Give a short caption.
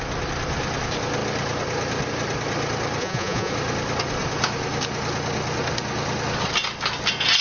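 An engine idling steadily all the way through.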